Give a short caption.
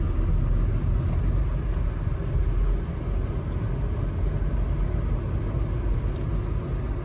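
Steady low rumble of a car's road and engine noise heard from inside the cabin while driving at a constant speed.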